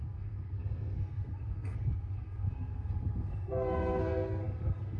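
Union Pacific diesel freight locomotives approaching with a steady low rumble, and one air-horn blast of about a second, a chord of several tones, about two-thirds of the way in.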